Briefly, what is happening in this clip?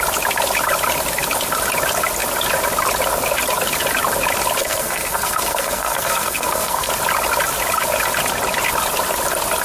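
River water flowing and trickling steadily, a dense run of small splashes.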